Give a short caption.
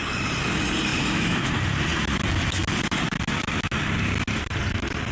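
Road traffic going by.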